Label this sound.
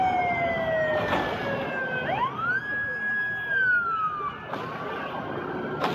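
police siren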